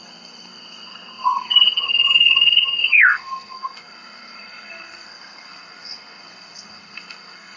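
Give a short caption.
A caged common iora (cipoh) sings two long, high, level whistles, each ending in a quick downward slide.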